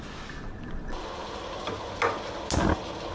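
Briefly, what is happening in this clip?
A metal utensil clinking and scraping against a ceramic bowl as a soy-sauce mixture is stirred, with sharp ringing clinks.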